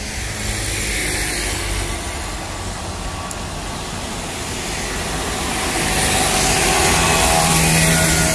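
Road traffic passing: motorcycles and a van approaching and going by, the engine and tyre noise growing louder over the second half as they come close.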